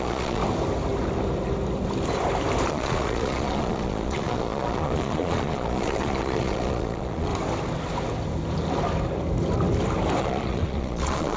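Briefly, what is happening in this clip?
Steady low drone of ships' engines across the harbour.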